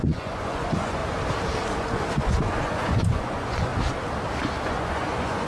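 A few soft knocks and low thumps, handling and movement noise, over a steady outdoor wind hiss on the microphone.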